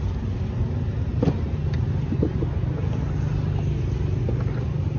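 Steady low rumble of passing road traffic, with a sharp click about one and a half seconds in and a few fainter knocks.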